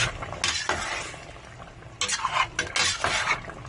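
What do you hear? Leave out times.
A ladle stirring thick chicken afritada stew in a stainless steel pot, scraping and clinking against the pot in several short bursts.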